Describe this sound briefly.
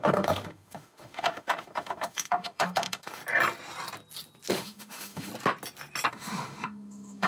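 Woodworking.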